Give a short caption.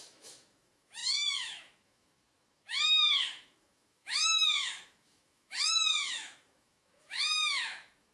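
Kitten meowing over and over.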